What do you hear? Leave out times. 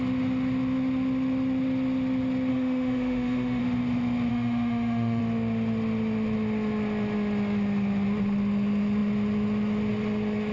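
BMW S1000RR's 999 cc inline-four engine pulling on a steady part throttle.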